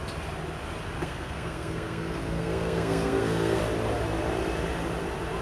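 A motor vehicle's engine passing close by, swelling to its loudest midway and then fading, over steady street background noise. A faint click or two of a xiangqi piece set on the board near the start.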